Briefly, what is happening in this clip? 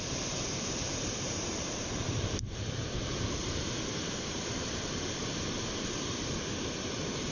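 Steady rush of river water.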